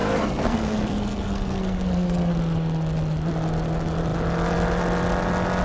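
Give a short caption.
Formula Renault 3.5 single-seater's V6 engine heard from the cockpit at racing speed.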